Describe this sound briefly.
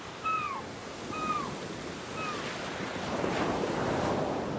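Surf washing on a beach.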